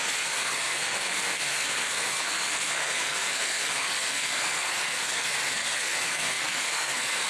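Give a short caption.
Hailstorm: hail and heavy rain pelting down, a steady, dense hiss that does not change.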